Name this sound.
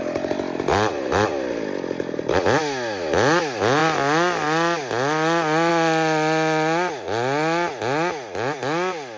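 chainsaw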